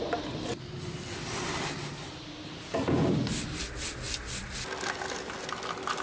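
Gritty rubbing and scraping of moulding sand as gloved hands crumble and sift it into a wooden casting flask. A sudden louder thud comes about two and a half seconds in, followed by a short run of quick scrapes.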